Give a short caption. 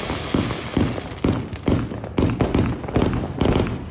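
A 200-shot, 500-gram Samurai Shodown consumer firework cake firing rapidly.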